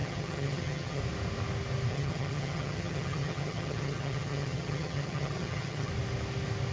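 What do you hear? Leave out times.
Steady riding noise from a 2020 Can-Am Ryker 900 at cruising speed: an even low engine drone with one constant tone, under a haze of wind and road noise.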